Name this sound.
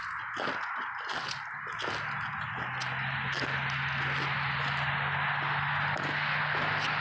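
footsteps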